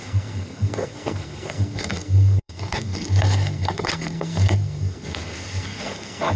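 Clear plastic model-train case being handled: a run of sharp plastic clicks and crinkles from the hard case and its bubble-wrap insert, busiest in the middle.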